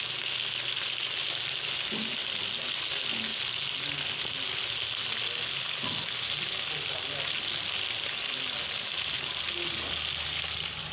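Pork pieces cooking in a pan with sliced shallots: a steady sizzle of hot fat and liquid, flecked with small crackles.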